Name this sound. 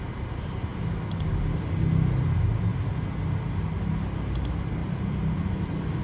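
computer mouse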